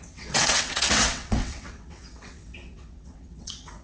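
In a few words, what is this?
noodle slurping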